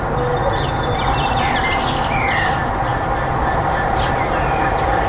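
Small birds chirping, with short sliding calls through the middle, over a faint steady low rumble and hum from a distant approaching diesel freight locomotive.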